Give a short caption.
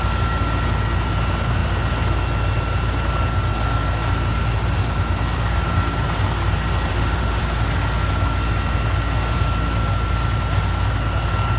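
Sikorsky/Erickson S-64 Air-Crane heavy-lift helicopter running on the ground with its rotors turning: a steady, loud beat of rotor and turbine noise with a constant high whine over it.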